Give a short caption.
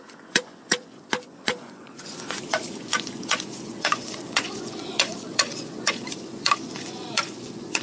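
Machete chopping green bamboo.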